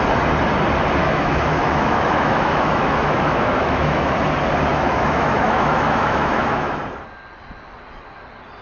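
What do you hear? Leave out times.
Six-car V/Line VLocity diesel multiple unit approaching and passing close by at speed.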